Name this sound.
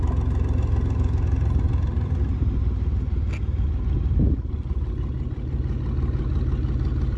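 tractor engine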